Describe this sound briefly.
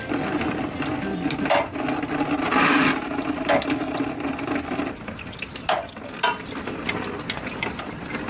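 A screwdriver clicking and scraping against a car radiator's drain plug as it is worked loose.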